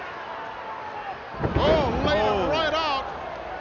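A wrestler's body slamming down onto the canvas of a wrestling ring as a front suplex lands, about one and a half seconds in. Excited voices follow right after the impact.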